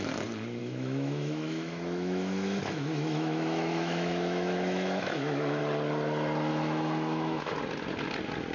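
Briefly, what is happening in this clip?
Mitsubishi Lancer Evo IX rally car's turbocharged four-cylinder engine revving up and down as it brakes and accelerates through a tight chicane.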